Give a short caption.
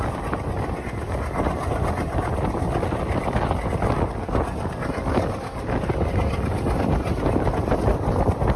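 Passenger train running along the line, heard from an open coach window: a steady rumble of wheels on the rails with some clatter and rushing air.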